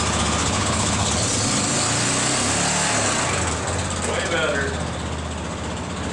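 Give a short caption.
Yamaha Rhino UTV's engine running as the machine is driven back and forth, the engine note rising and falling a few times.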